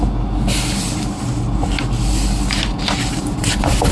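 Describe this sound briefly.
Paper rustling as a sheet is handled, and a pen scratching on paper.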